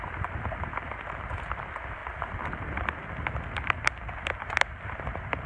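Bare hands digging and scooping wet sandy mud and water, a steady wet crackle and splash with many small sharp clicks, busiest about two-thirds of the way through.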